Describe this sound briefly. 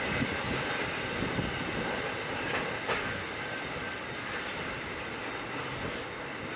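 Loaded grain hopper wagons of a freight train rolling past on a curve. The wheels clatter over the rail joints.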